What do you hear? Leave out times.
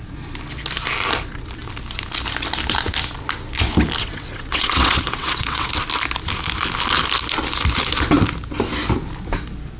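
Foil-wrapped Prizm football card packs crinkling and rustling as they are pulled out of the cardboard box and handled, with a few light knocks as they are set down in a stack.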